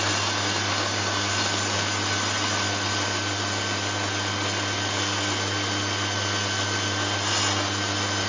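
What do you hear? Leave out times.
Table saw running with a steady low hum and a high whine.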